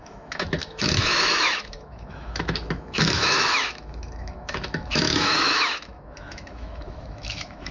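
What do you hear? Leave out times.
Milwaukee Fuel cordless impact wrench with a 19 mm socket spinning lug nuts off a car wheel.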